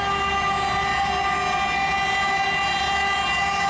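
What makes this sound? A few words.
train horn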